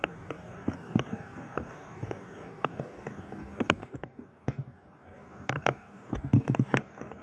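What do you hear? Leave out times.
JCB Teleskid compact track loader's diesel engine running while digging, heard through window glass, with many sharp knocks and clanks.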